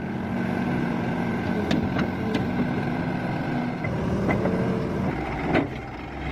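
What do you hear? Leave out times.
JCB backhoe loader's diesel engine running, with other heavy vehicle engines.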